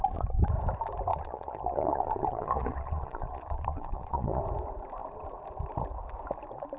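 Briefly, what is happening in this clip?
Rushing, gurgling water with a low fluctuating rumble, as heard from a moving boat.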